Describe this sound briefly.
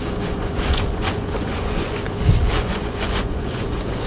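Fabric carry bag rustling and rubbing as a folded steel-framed camping director's chair is pushed down into it.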